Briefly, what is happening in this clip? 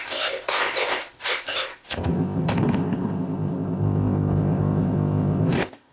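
Metal utensils clattering against metal cookware in a quick series of knocks.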